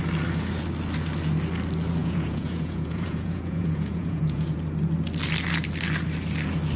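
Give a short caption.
Hands crushing and crumbling curled soap shavings.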